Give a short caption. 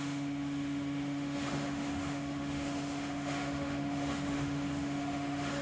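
Vac-Tron vacuum excavator running steadily, its hose sucking water and mud out of a catch basin. The sound is a loud, constant mechanical hum under an even rushing suction noise.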